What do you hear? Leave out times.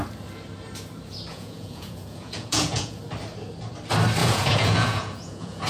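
Kitchen containers and utensils being handled.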